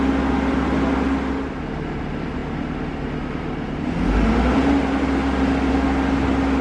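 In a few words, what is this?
boat hoist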